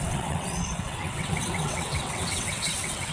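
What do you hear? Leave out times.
Outdoor ambience with a steady low background hum.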